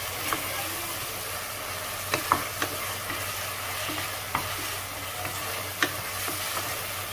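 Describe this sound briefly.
Onions, ginger-garlic paste and tomatoes sizzling in hot oil in a pressure cooker pan as a wooden spatula stirs them. Scattered sharp knocks and scrapes come from the spatula against the pan.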